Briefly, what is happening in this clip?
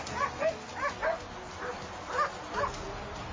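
Belgian Malinois yipping and whining in short, rapid high calls.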